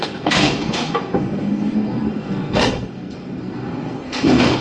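Glass entry door with a metal push bar clunking as it is pushed open and swings: sharp knocks about half a second in and again near three seconds, the latch and bar clacking.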